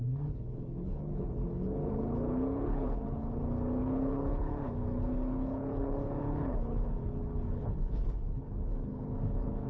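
A 2020 Jeep Grand Cherokee SRT's V8, with Kooks headers and a Borla S-Type exhaust, heard from inside the cabin under hard acceleration. The engine note climbs in pitch through the gears, dropping at three upshifts about two and a half, four and a half and six and a half seconds in, then runs steadier at speed.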